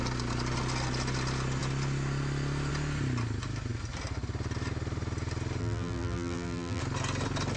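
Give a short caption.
Engine of a 1999 Honda FourTrax 300 4x4 ATV, an air-cooled single-cylinder four-stroke, running as the quad pushes a snow plow.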